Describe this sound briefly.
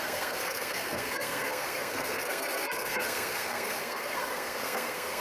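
Peppercorn A1 Pacific steam locomotive 60163 Tornado standing with steam hissing steadily from it, with no exhaust beats.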